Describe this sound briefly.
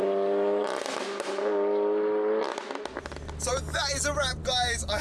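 Heavily tuned, big-turbo 2.0-litre four-cylinder VW Golf R engine under full throttle from a rolling launch on its anti-lag map. The revs climb again and again through quick DSG gear changes, with sharp pops and crackles between the pulls.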